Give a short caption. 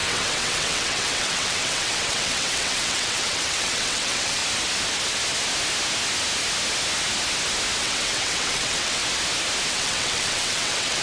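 Loud, steady hiss of static noise, even and unbroken, with no motor tone or voice to be heard in it.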